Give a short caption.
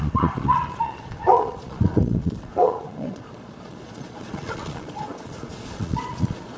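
Dogs barking in short, high yips during play.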